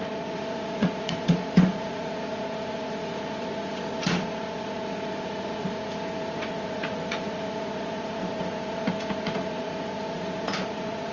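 Light clicks and knocks of oak door panel and frame pieces being handled and set down on a worktable, a few together about one and a half seconds in and another near the middle, over a steady background hum.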